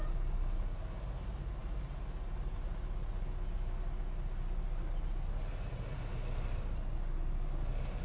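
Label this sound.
truck engine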